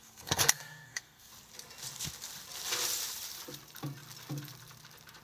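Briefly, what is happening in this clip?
A small metal tent wood stove is handled and tipped over.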